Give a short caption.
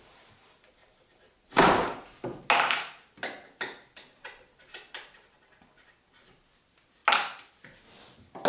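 Electric drill boring a dowel hole into a softwood pine block.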